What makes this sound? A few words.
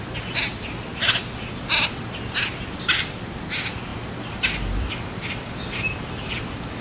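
songbird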